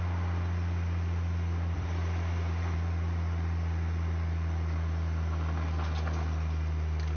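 Car engine and road noise while driving at a steady, low speed: an even low drone that holds constant pitch, with tyre and wind hiss over it and a few faint ticks near the end.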